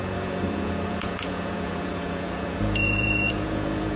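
An i2C Face ID programmer's buzzer gives two short blips a little over a second in, then one steady beep of about half a second near the end. The beep signals that the data write to the Face ID flex has finished successfully.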